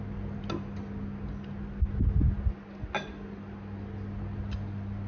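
Chopsticks clinking against a porcelain rice bowl a few times, a sharp click with a short ring, and a cluster of dull low thuds a little over one and a half seconds in, over a faint steady hum.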